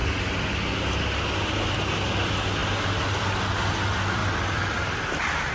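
Steady background hum and hiss of a workshop, like a fan or machine running, with a single sharp click near the end.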